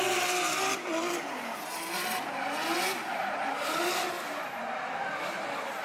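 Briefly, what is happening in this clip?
Two drift cars in a tandem run, their engines revving up and down at high revs while the tyres squeal and skid through the slides.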